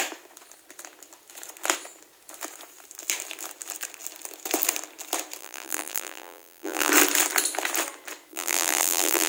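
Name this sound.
plastic bag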